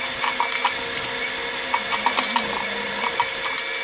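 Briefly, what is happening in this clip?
Handheld battery-powered rotary scrub brush (Dremel Versa Scrub) running with a steady whir and thin whine, its spinning bristles scrubbing and clicking against small wet toy-truck wheels.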